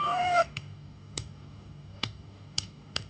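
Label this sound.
cry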